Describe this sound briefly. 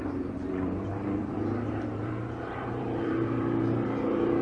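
Sukhoi Su-26M aerobatic plane in flight: its nine-cylinder M-14P radial engine and propeller drone while the pitch shifts up and down through the manoeuvres.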